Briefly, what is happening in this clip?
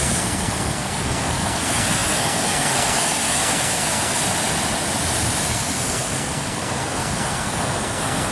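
Sea surf breaking and churning against a rocky shore, a steady rush of water, with wind on the microphone.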